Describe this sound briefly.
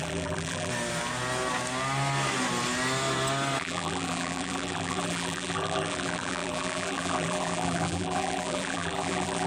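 An engine running steadily, its pitch wavering slightly.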